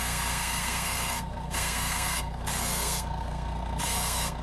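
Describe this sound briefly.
Airbrush spraying paint in on-and-off bursts of hissing air as the trigger is pressed and released.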